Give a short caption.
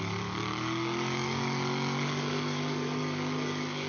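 Big-block engines of two mega mud trucks held at high revs under full load as they pull against each other in a tug of war, their giant tyres spinning on concrete. The engine pitch stays high and steady, dipping briefly and climbing back several times.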